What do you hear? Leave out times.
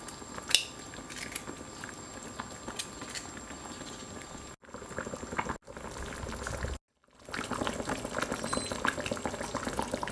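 Korean soft tofu soup with kimchi simmering in a stainless steel saucepan: a steady bubbling with many small pops, broken by a few short edit gaps.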